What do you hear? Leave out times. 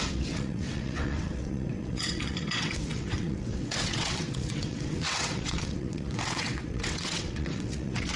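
A wooden spatula scraping and pressing thick halwa into a paper-lined glass baking dish: irregular scrapes and soft knocks, with the lining paper crinkling.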